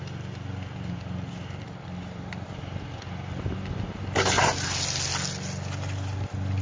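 A garden hose being unscrewed from an outdoor spigot: about four and a half seconds in, water sprays out with a loud hiss for about a second as the coupling comes free. A steady low hum runs underneath.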